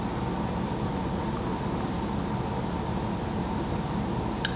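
Steady mechanical drone with a hum, and one sharp metallic click near the end.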